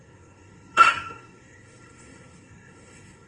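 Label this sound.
steel bowl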